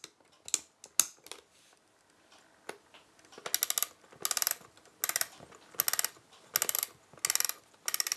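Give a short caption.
Solari Udine Cifra 2 flip clock being set by hand.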